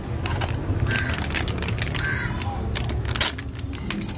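Plastic packaging crinkling and crackling in the hands as a new timing-chain pad is unwrapped, with many short crackles over a steady low rumble.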